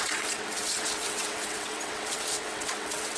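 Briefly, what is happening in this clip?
A sheet of paper rustling and sliding over a cloth-covered table as it is moved and held flat, with a few sharper handling clicks and a faint steady hum.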